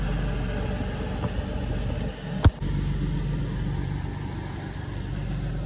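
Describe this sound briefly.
Diesel engines of a 35-foot Caribbean sportfishing boat running steadily under way, a low drone under the rush of wake and wind.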